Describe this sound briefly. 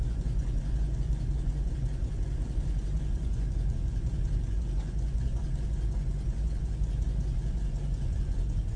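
A 1967 Chevy II Nova's engine running at low speed as the car creeps along, heard from inside the cabin.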